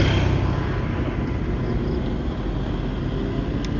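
A road vehicle passing close by, its rumble and hiss fading over the first second, then a steady low outdoor rumble. A faint click comes near the end.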